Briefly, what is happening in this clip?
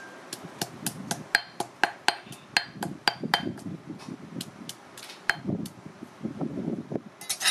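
Stone pestle pounding chopped herbs and chillies in a granite mortar.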